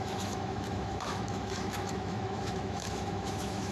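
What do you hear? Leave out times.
Cardboard box being opened and handled: scattered light taps, clicks and scrapes of cardboard.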